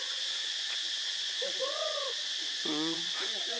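Macaque coo calls: three short, arched, tonal calls that rise and fall in pitch, over a steady high drone of insects.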